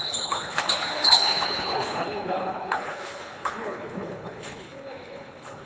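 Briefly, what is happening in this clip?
Table tennis rallies: the ball clicking sharply off the paddles and the table in quick back-and-forth exchanges, with a few short high squeaks among the hits.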